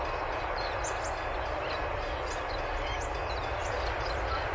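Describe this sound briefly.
Steady low rumble of an approaching SCT freight train's diesel locomotives, with small birds chirping over it.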